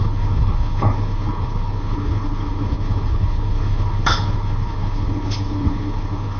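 Steady low hum with a thin high tone, overlaid by a few short clicks and knocks of kitchen work with a knife at a wooden cutting board, the loudest about halfway through.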